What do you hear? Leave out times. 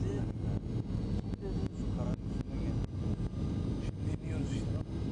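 Steady airliner cabin noise in flight: a constant low rumble of engines and airflow, with a faint steady hum on top.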